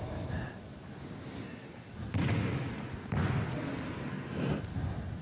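A basketball bouncing twice on a hardwood gym floor, about a second apart, each bounce ringing briefly in the large hall. A few faint short squeaks come in between.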